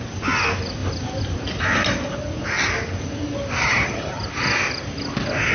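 A bird calling over and over: about seven short calls, roughly one a second, with a sharp click about two seconds in.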